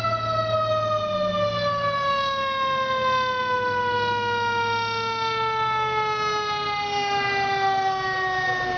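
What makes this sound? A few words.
siren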